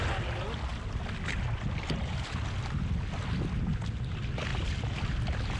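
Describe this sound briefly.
Wind rumbling on the microphone over water splashing and sloshing around a kayak's hull as it is paddled through choppy sea, the paddle blades dipping in with each stroke.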